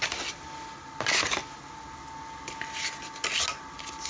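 Brief rustles and light clicks of cardstock and plastic die-cutting plates being handled. The rustles come twice, about a second in and again about three and a half seconds in, over a faint steady hum.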